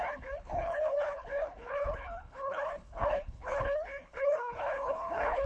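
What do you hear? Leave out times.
Rabbit-hunting dogs baying and yelping in full cry, several voices overlapping without a break, running a freshly jumped rabbit.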